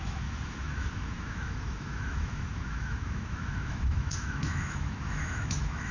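A bird calling over and over in short, evenly spaced calls, about two a second. Three sharp taps of hands striking the tree trunk come through past the middle.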